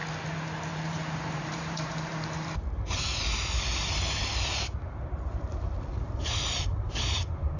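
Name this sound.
spray can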